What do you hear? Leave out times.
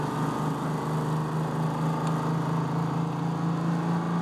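GM New Look transit bus heard from inside, its diesel engine and drivetrain whine falling in pitch as the bus slows.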